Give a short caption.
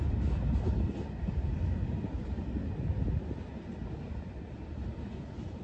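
A freight train of PKP Cargo Falns bogie hopper wagons rolling past close by. There is a steady low rumble of wheels on rail, clacking over the rail joints, and faint squealing now and then.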